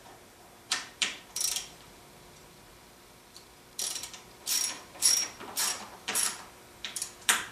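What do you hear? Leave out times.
Hand ratchet wrench clicking in short groups of strokes as it tightens the mounting bolts of a table saw's fence guide rail.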